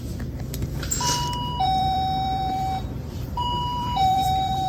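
Two-note ding-dong entry chime of a shop door, a short higher note stepping down to a longer lower one, sounding twice about two and a half seconds apart over a steady low hum.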